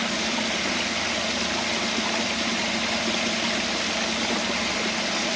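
Creek water falling over a rock face and pouring into and around a wooden micro hydro intake box, a steady rushing splash with a faint low hum underneath.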